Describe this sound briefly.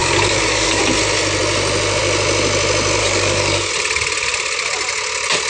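JCB 3DX backhoe loader's diesel engine running steadily while the backhoe digs and lifts soil.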